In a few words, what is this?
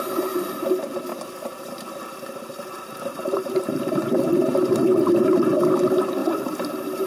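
scuba bubbles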